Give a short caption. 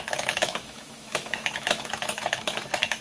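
Fast, continuous typing on an HHKB Professional 2 keyboard with Topre electrostatic capacitive switches, the keyboard resting on a soft pad, with a few brief pauses in the keystrokes.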